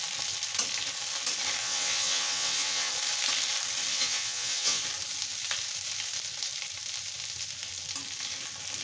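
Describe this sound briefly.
Chunks of parwal (pointed gourd) sizzling and crackling steadily in hot oil in a wok.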